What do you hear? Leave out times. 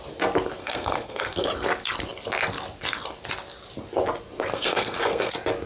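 Close-up eating sounds: chewing and biting of chicken gizzard curry and roti, with many small mouth clicks.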